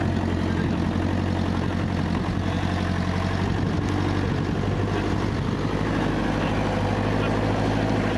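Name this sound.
4x4 engine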